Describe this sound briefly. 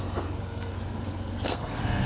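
Crickets chirring steadily at one high pitch, with a few light clicks of a spoon against bowls.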